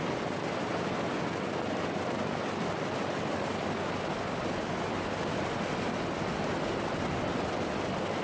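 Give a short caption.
Lockheed P-38F Lightning's twin Allison V-1710 liquid-cooled V-12 engines running steadily on a ground run, both propellers turning. The engine noise holds at an even level throughout.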